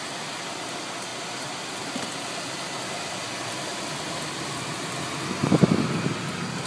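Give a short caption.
Wind and car noise.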